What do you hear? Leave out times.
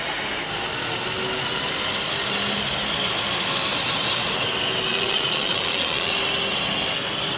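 Steady engine-like running from large-scale RC model vehicles over the constant din of a busy exhibition hall.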